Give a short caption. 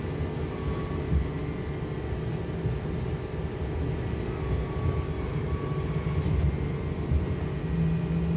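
Cabin of a Trolza-5265.00 Megapolis trolleybus on the move: a steady low rumble from the ride, with a hum and a thinner whine from the electric drive that shift slightly in pitch as the speed changes.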